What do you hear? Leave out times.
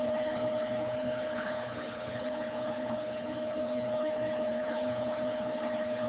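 Upright bagless vacuum cleaner switched on.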